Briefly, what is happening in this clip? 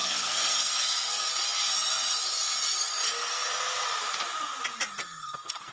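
A table saw runs steadily.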